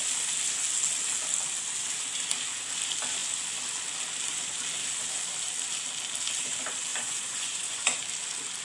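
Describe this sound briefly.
Diced potatoes sizzling in a pot of sauce.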